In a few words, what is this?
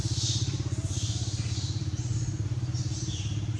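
engine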